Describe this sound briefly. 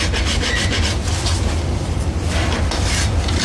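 Farrier's rasp drawn back and forth across a horse's hoof, rhythmic rasping strokes in several bouts with short pauses between them.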